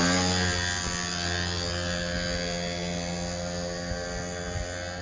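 Polini pocket bike's small two-stroke engine revving hard, its buzz rising in pitch in the first half-second and then holding at high revs while slowly fading as the bike pulls away.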